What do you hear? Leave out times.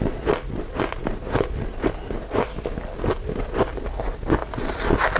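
Close-miked crunching of shaved frost ice being bitten and chewed.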